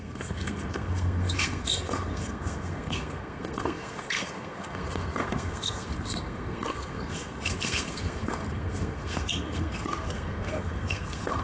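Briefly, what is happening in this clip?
Tennis balls struck by rackets and bouncing on a hard court during a baseline rally.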